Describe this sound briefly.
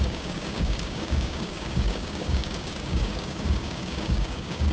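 Stormy weather ambience.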